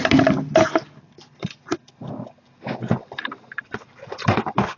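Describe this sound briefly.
Cardboard boxes of trading cards being handled on a table.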